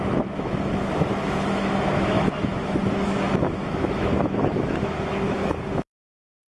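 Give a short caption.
The 400-metre container ship MOL Truth passing close by under way: a steady low engine hum over a rush of wind on the microphone.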